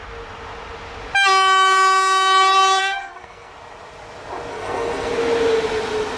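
EU07 electric locomotive sounding its horn: one steady blast of nearly two seconds, starting about a second in. From about four seconds in, the locomotive and its intermodal container wagons pass close by, and the rumble of the train rises.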